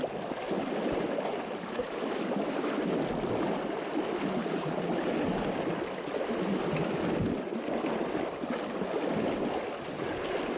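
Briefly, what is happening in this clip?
Fast river current rushing and splashing around the legs of a person wading across the river, the water close to the microphone.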